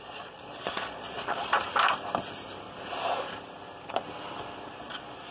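Pages of a paperback colouring book being flipped, then the book closed and turned over on a wooden table: paper rustling and flapping, loudest about two seconds in, with a few sharp taps of the book on the table.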